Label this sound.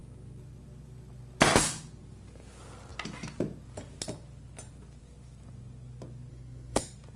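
hammer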